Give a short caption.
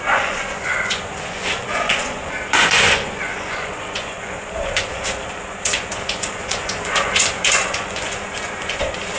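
Kitchen handling noises around an aluminium pressure cooker: scattered clicks and plastic-packet rustles.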